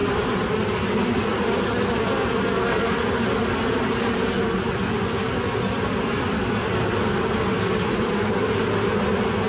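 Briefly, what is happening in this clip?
Honey bees buzzing steadily at the entrance of a nucleus hive as they fly in and out.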